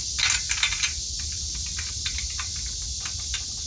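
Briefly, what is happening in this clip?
Small wrench clicking and tapping against a bolt and the steel tube frame of a ladder stand seat as a bolt is tightened by hand.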